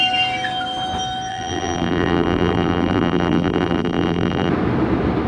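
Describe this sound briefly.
A train passing on the rails with a steady rumble from its wheels.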